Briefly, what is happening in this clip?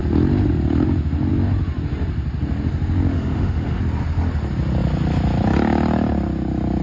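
ATV engine running under load as it churns through deep muddy water.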